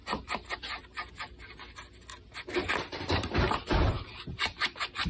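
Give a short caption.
Foam ink blending tool rubbed on an ink pad and swept along the edges of a paper card, making a run of short, soft scratchy strokes.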